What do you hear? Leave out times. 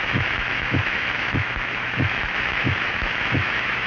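Open radio channel between transmissions: a steady hiss of static over a low hum.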